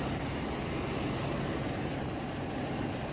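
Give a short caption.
Helicopter in flight heard from inside the cabin: steady, loud engine and rotor noise with a constant low hum underneath.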